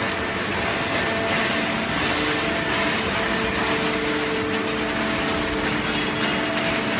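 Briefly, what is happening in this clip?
Steady machinery noise from a hydraulic waste-paper baling machine and its feed conveyor running.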